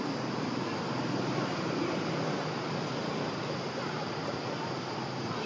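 Steady, even outdoor background noise without clear animal calls or distinct events.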